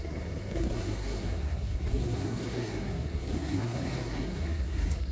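Bajaj Pulsar 180's single-cylinder 178.6cc engine heard through its exhaust, running and revved in repeated blips so that its pitch rises and falls several times. The exhaust note is refined and bassy.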